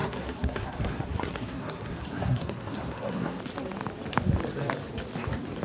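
Footsteps on a hard floor while walking, irregular sharp taps, over the indistinct chatter of many people in a large, busy hall.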